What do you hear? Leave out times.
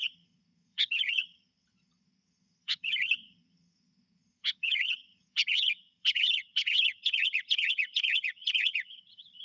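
Sooty-headed bulbul (kutilang) calling loudly and persistently.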